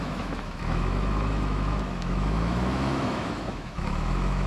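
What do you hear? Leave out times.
A JCB backhoe loader's diesel engine runs and revs up and down repeatedly as the machine scoops, lifts and manoeuvres with soil.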